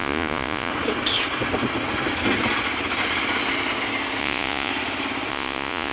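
Steady engine and road noise of a moving motor vehicle, even throughout.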